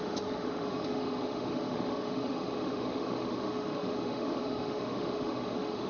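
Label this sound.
fan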